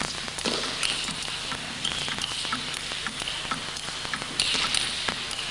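Table tennis rally: a celluloid ball clicking sharply off bats and table in a quick run of hits, several each second.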